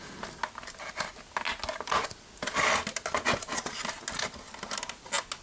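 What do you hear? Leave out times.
Small plastic clicks, taps and scraping as the tray-motor board is worked loose from a disassembled CD-ROM drive's plastic frame.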